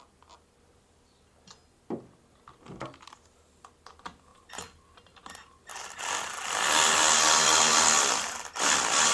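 Cordless electric ratchet running a bracket bolt into the airbag's riv nut: a steady motor whine for about three seconds, then a second shorter run near the end. Before that, a few light knocks of parts being handled.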